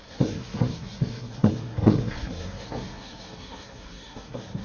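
Rubbing and rustling with a string of dull knocks in the first two seconds, then quieter rubbing: a lecturer handling papers and moving about at a chalkboard.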